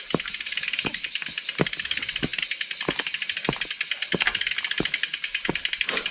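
Road bike's rear freehub ticking rapidly as the bike is wheeled along on foot, with evenly spaced footsteps about one and a half per second and a steady high insect drone behind.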